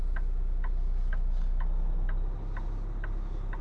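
Truck's turn signal clicking about twice a second inside the cab, over the steady low rumble of the idling diesel engine.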